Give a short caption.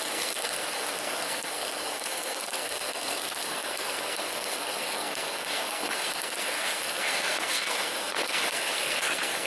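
Small fire of dry twigs burning faintly, with scattered soft crackles over a steady low hiss.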